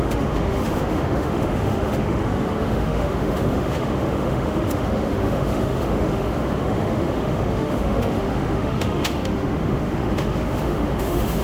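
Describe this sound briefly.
Steady cabin noise of an Airbus A330-300 airliner in flight: a constant low roar of engines and airflow, with a few light clicks scattered through it.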